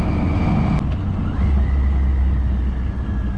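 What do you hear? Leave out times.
A 1983 Yamaha XJ900F motorcycle's air-cooled inline-four engine running on the move, mixed with wind and road noise.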